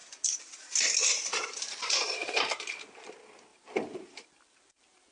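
Foil-lined metal baking tray being slid onto an oven rack: a loud clank as it goes in, then scraping and rattling of metal on metal with crinkling foil, and another knock about four seconds in.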